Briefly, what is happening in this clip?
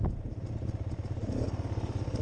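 Beta Xtrainer 300 two-stroke dirt bike engine running steadily at low revs, its loudness rising and falling slightly with the throttle.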